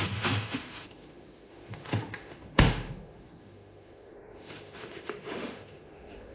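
Household handling noises: brief rustling and knocking, with one sharp thud about two and a half seconds in, like a door or lid being shut, then softer rustles.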